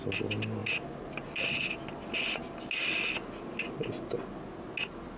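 Small metal tool scraping and clicking on a pen tattoo machine's motor hub as its set screw is worked loose: several short raspy scrapes of under half a second, with scattered light clicks between them.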